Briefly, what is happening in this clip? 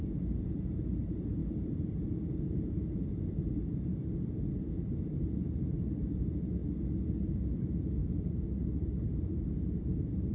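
Steady cabin noise of a Boeing 737-800 in flight: a deep, even rumble of its CFM56 turbofan engines and the airflow over the fuselage, heard from inside the cabin.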